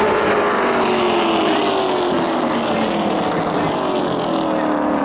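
Stock-car-style racing pickup trucks' engines running hard on a paved oval, several engines blending into one loud, steady sound. The engine pitch slides slowly down.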